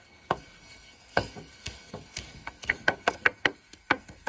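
Steel cleaver chopping purple basil on a wooden cutting board. Two separate knocks come first, then a quickening run of chops, several a second.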